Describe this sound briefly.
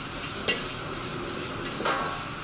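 Vegetables sizzling in a hot wok as a metal ladle stirs and scrapes them.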